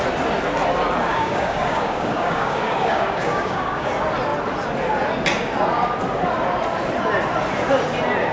Fruits and vegetables wholesale market
Sony Hi-MD MZ-RH1 +Sony ECM-MS907
8 March 2012, 06:02